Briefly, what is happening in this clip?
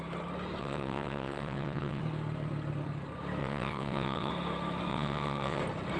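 Small motorcycle engine running continuously while riding along a dirt track, its note shifting a little with speed.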